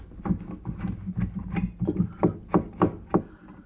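Plastic nut on a bath tap's tail being unscrewed by hand from under the bath: a string of small irregular clicks and knocks, about three a second, as it turns and the hand knocks against the pipework.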